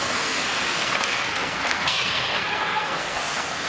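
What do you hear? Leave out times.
Ice hockey rink during play.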